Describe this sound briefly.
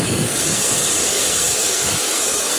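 Scale RC excavator working: a steady motor and pump whine.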